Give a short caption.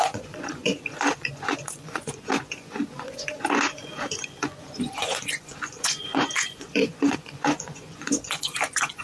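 Close-miked chewing of half-roasted grey clay lumps and wet clay paste (nakhumat): irregular crisp crunches and wet mouth clicks, one after another.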